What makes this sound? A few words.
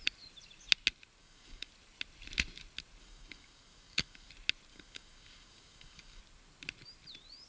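bicycle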